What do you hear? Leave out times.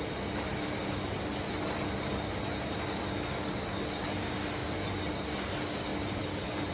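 Tinplate sheet coating line running: the wicket conveyor's wire racks and sheet-feeding rollers make a continuous metallic clatter over machine hum.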